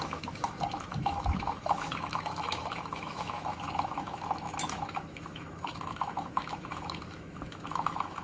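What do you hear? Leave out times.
Thin stream of brewed coffee trickling and splashing faintly from a Keurig K-Cafe's spout into a glass mug, on the slower Strong brew cycle.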